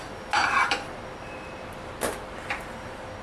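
Steel spatula scraping and tapping on a non-stick frying pan as pav buns toasting in butter are turned: a short scrape about half a second in, then a sharp tap about two seconds in and a fainter one just after.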